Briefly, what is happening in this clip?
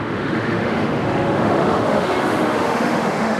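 Freight train rolling past.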